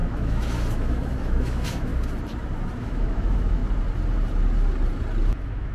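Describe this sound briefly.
Town street ambience: road traffic running.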